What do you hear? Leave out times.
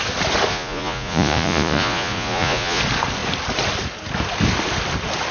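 Small sea waves lapping and slapping irregularly against the edge of a wooden pier, with wind buffeting the microphone.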